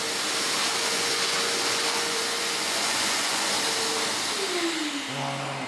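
Canister vacuum cleaner running steadily with a whining motor and airy rush, then switched off about four and a half seconds in, its whine falling in pitch as the motor winds down.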